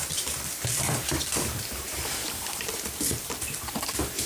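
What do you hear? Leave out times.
Dogs moving about on a hard floor: irregular clicks, taps and scuffs of paws and claws.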